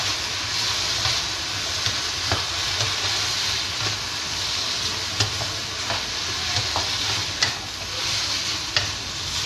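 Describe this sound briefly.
Yellow noodles, prawns and sauce sizzling in a hot wok as they are stirred and tossed with a spatula. Scattered sharp clicks and scrapes come from the spatula against the pan.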